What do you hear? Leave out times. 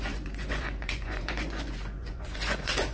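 Crinkling rustle of a plastic sheet as pastry dough is folded and rolled in it.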